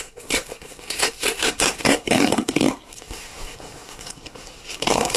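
Cardboard mailing box being opened by hand: tearing, scraping and rustling with sharp clicks, densest from about half a second to two and a half seconds in, and another short burst near the end.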